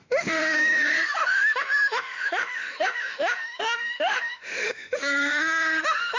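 A person laughing loudly: a drawn-out opening note, then a run of short falling 'ha' notes about three a second, then another long drawn-out laugh near the end.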